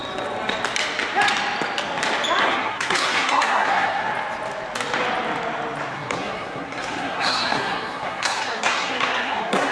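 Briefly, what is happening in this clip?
Ball hockey play on a gym's wooden floor: frequent sharp clacks and knocks of sticks hitting the ball and floor, with short high squeaks and players calling out, all echoing in the hall.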